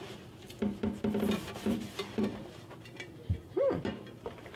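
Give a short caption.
A sponge scrubbing the enameled cast iron lid of a braiser in a stainless steel sink of soapy water.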